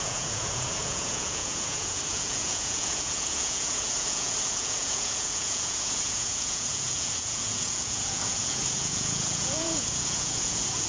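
Heavy rain pouring down, a steady even hiss of rainfall on the wet road, with a low rumble of traffic underneath.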